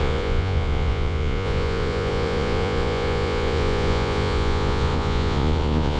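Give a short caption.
Yamaha XSR900's inline-three engine through its stock exhaust, running under way as the bike is ridden, its pitch rising and falling with the throttle. Wind rushes over the microphone.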